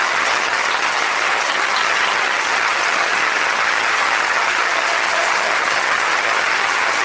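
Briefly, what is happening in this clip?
Large concert-hall audience applauding.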